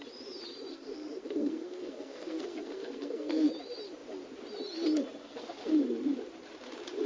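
Domestic pigeons cooing faintly: a string of low, soft coos, with a few faint high peeps above them.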